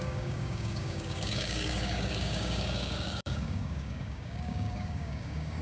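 Classic cars and pickup trucks driving slowly past, their V8-style engines giving a loud, steady low rumble. The rumble swells louder for a second or so about one and a half seconds in, and the sound cuts out for an instant about halfway through.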